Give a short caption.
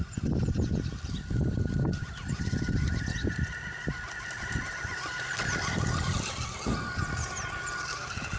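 Electric RC buggy, a Kyosho Sandmaster, driving with its motor whining, the pitch rising and falling several times as it speeds up and slows.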